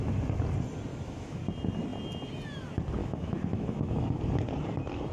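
Distant fireworks display: aerial shell bursts going off as sharp bangs at irregular intervals over a continuous low background of overlapping bursts, coming thickest in the second half.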